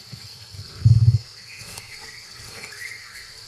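Forest ambience: birds chirping several times over a steady high insect drone, with a short, deep, pulsing rumble about half a second in.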